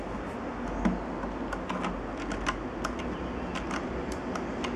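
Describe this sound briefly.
Plastic LEGO Technic gears and toothed racks clicking and rattling as the sliding-door mechanism is turned and handled, with scattered sharp clicks.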